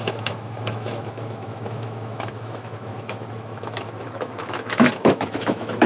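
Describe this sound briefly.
Light clicks and knocks of kitchen utensils and containers being handled.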